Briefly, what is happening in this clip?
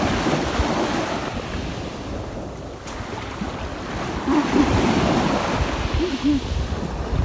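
Small sea waves washing onto a stony, sandy shore.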